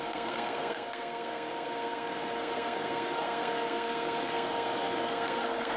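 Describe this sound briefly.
TIG (gas tungsten arc) welding arc burning steadily.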